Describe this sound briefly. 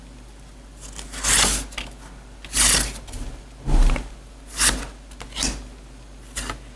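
Trading cards and plastic packaging being handled.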